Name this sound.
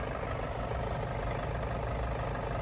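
diesel engine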